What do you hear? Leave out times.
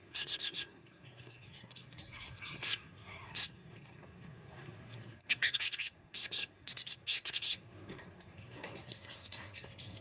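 Male sunbird (sogon) singing.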